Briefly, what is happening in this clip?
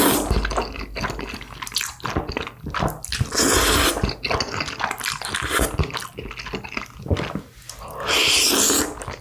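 Close-miked eating of black bean noodles.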